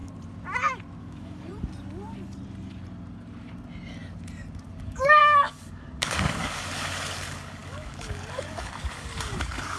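A child's short, loud high shout, then about a second later a boy's body hitting lake water: a sudden splash followed by steady hissing, churning water.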